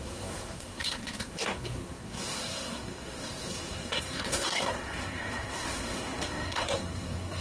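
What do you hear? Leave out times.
Whiteboard marker scratching and squeaking as it is drawn along a ruler, with several sharp taps of the ruler and marker set against the board. A low steady hum runs underneath.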